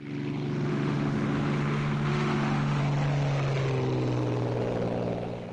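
A loud, steady engine-like drone with a low hum, fading in at the start and out near the end, with a tone that slides down in pitch midway.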